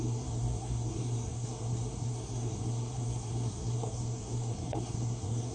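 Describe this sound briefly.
Steady low rumbling hum with a fast, even flutter.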